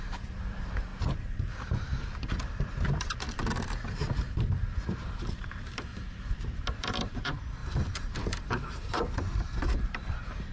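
Hand tools working on wooden fence boards: irregular knocks, taps and metallic clicks from a hammer and a nail puller as fence nails are worked loose.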